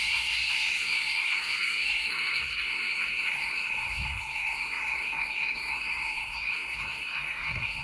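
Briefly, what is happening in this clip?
Loud, steady, high-pitched drone of an insect chorus in tropical forest, unbroken throughout.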